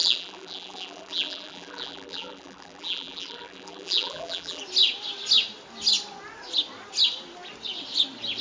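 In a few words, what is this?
bird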